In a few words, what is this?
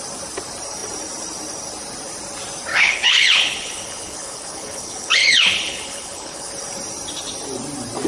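animal call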